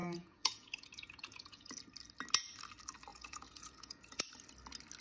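Coffee poured from a glass Chemex carafe over a large ice ball in a glass: a faint trickle of liquid with sharp cracks and ticks from the ice, the loudest about half a second, two and a half, and four and a half seconds in.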